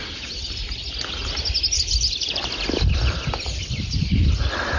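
Outdoor wetland ambience: distant small birds chirping and trilling over a steady hiss, with a few soft low footstep thuds, the strongest about three seconds in.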